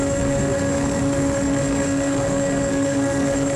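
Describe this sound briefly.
Twin electric motors and propellers of a Multiplex Twinstar 2 RC plane running at a steady throttle in flight, a constant drone with a slow even pulsing in its lower tone, over loud rushing air noise on the onboard microphone.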